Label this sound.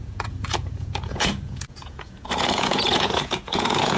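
pencil sharpener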